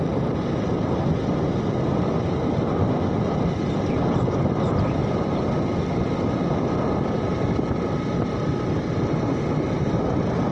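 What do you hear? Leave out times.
Steady engine and wind noise from a vehicle driving along a road.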